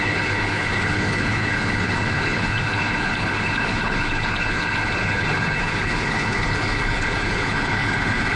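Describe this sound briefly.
Workshop machinery humming with a few sharp metal clinks.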